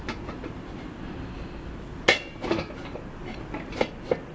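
Small brass fittings clinking and tapping against the metal top of a brass ship light as they are fiddled into place. One sharp clink comes a little past two seconds in, followed by a few lighter taps.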